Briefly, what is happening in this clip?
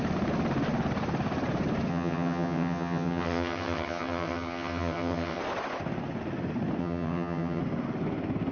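MH-60S Sea Hawk helicopter hovering low overhead, its rotor and engines making a loud, steady noise. The sound shifts abruptly several times.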